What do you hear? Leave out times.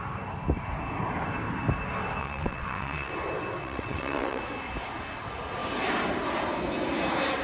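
Twin-engine jet airliner climbing out after takeoff, its engines growing steadily louder as it passes almost overhead.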